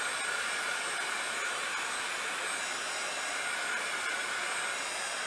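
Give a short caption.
Handheld hot-air dryer switching on and running steadily, a rush of air with a constant fan whine, blowing over wet acrylic paint to dry it.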